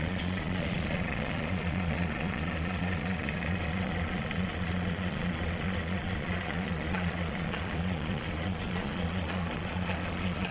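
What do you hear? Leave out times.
A truck's diesel engine idling steadily.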